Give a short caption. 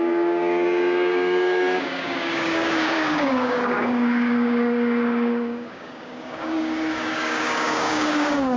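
VW Scirocco hillclimb race car of the up-to-2000 cc class, its engine revving hard under full throttle. The pitch climbs through each gear and drops at each shift, about a dozen times, with the sound easing off briefly a few times.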